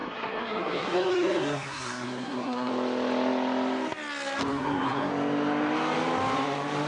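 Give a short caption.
Renault R.S. 01 race car's twin-turbo V6 accelerating hard through the gears, its pitch climbing and dropping at each upshift over and over, with a few sharp cracks at gear changes.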